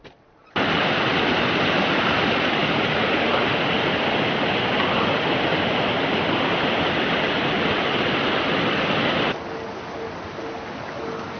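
Rushing water of a small mountain stream running over rocks, a loud steady hiss that starts abruptly about half a second in and drops to a quieter level near the end.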